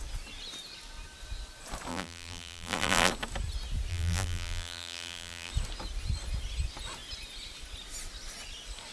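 Outdoor ambience: uneven wind rumble on the microphone with birds chirping in the background, and a short burst of rapid clicking and crackling about three seconds in.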